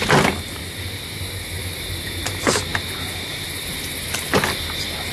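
Three pairs of short, sharp knocks and slaps, the loudest near the start, as a large trout is handled on a measuring board, over a steady background hum.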